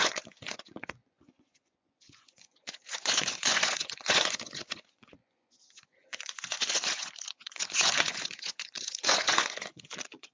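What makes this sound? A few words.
foil wrapper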